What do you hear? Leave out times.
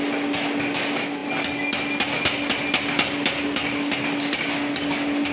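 Mechanical power hammer running, its ram delivering rapid, closely spaced blows onto red-hot metal over a steady hum.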